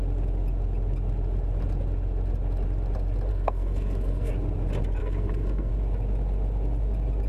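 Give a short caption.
Willys CJ-3B Jeep driving on a rough dirt trail: its four-cylinder engine running steadily under a heavy low rumble.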